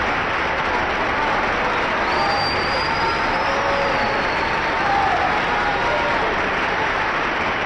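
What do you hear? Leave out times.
Concert hall audience applauding continuously.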